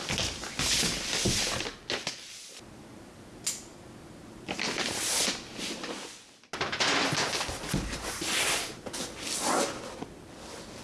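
Packaging being handled at a desk: a cardboard shipping box set down with a knock, then its dark outer wrapping pulled off in bursts of rustling and crinkling, with a few more knocks of the box against the desk.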